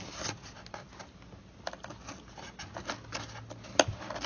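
Fingers picking and scratching at the cut flap of a cardboard box to pry it open: faint scratching and rubbing on the cardboard with a few sharp clicks, at the start, about two seconds in and near the end.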